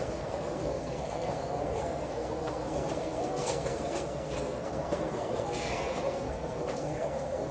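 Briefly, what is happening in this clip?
Heavy rain pouring down in a steady rush.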